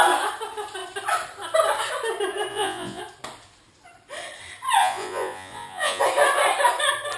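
A girl laughing hard, in two long bouts with a short lull about three and a half seconds in. Two sharp clicks come near the end, and then the sound cuts off.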